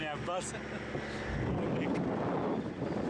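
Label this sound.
wind noise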